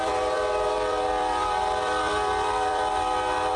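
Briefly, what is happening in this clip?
CSX diesel locomotive's air horn sounding a steady chord in two long blasts.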